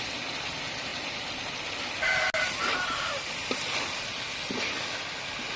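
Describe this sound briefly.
Beef heart, chilies and basil sizzling in a wok, with a spatula scraping and knocking on the pan now and then.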